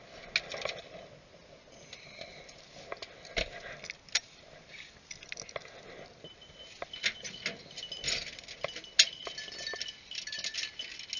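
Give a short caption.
Small metal objects jingling and clinking, with scattered sharp snaps and crackles throughout.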